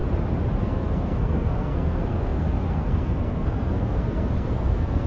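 Steady rushing of a fast mountain river running over rocks.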